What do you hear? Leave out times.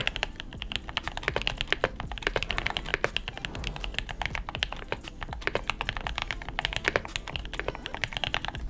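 Fast typing on a mechanical computer keyboard: a dense, rapid clatter of keystrokes with a few short pauses.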